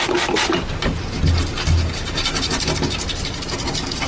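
Small hand tool scratching and scraping on small lamp parts: a quick run of about eight scratchy strokes in the first second, then fainter scraping.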